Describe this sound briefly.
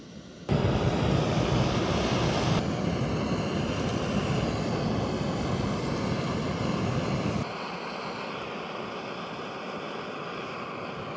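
Backpacking canister gas stove burner running under a camp kettle of water: a steady hiss of gas and flame.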